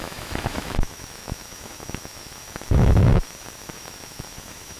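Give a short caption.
Run-out noise of an old film print's soundtrack over blank leader: faint static crackle with a few sharp pops.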